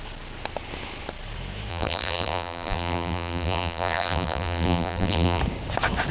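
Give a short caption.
Wind noise on the camera microphone outdoors, with low rumbling gusts and a scattering of sharp clicks and crackles.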